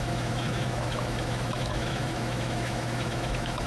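A few faint, scattered small clicks over a low steady hum and hiss.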